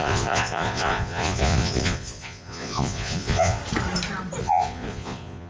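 A dog giving three short, high whimpers in the second half, after a run of quick sharp clicks and scuffles.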